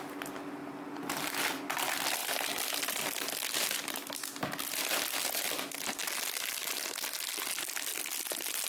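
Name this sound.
plastic bag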